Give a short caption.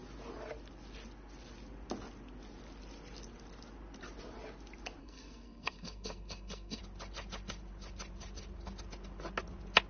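A wooden spoon stirring a thick sauce in a pot with soft scraping sounds.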